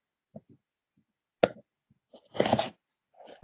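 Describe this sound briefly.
Plastic shrink wrap on a sealed trading-card box being sliced with a blade and torn off: scattered crinkles and crackles.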